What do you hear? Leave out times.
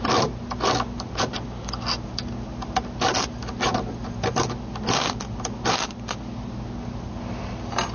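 Striker scraped repeatedly down the flint insert of a custom knife backspacer to throw sparks: about a dozen short, sharp scrapes at an uneven pace.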